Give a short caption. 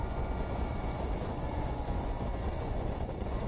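Open-cockpit, Honda-engined track car at speed, heard from on board: the engine note climbs and drops several times as it accelerates and eases off, over heavy wind noise on the microphone.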